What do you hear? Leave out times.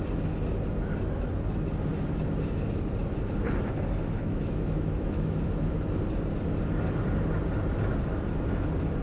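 MAN truck's diesel engine running steadily at cruise, heard from inside the cab, with tyre noise from the wet road.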